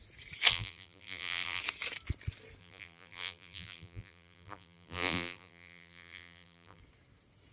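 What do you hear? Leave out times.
Dry leaf litter and soil rustling and crunching in scattered bursts, as hands and a digging tool work around termite mushrooms on the forest floor. A steady high insect trill runs underneath.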